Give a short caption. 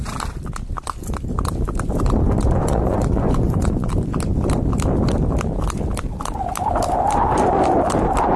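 A ridden horse's hooves clip-clopping in a quick, steady rhythm as it goes at a fast pace.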